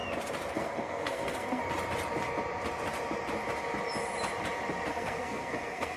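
00 gauge model Irish Rail A Class diesel locomotive hauling goods wagons past. It runs with a steady hum, and the wheels click irregularly over the rail joints.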